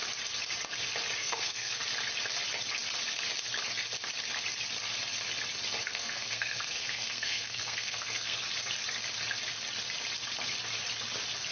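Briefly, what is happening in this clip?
Whole capelin frying in hot oil in a nonstick wok: a steady sizzle with crackling that starts sharply as the first fish goes into the oil and carries on as more fish are added.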